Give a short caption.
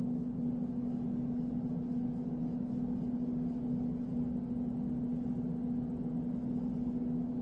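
A steady mechanical hum on one constant low tone, unchanging in level.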